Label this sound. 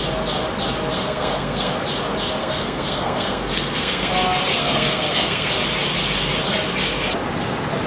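bird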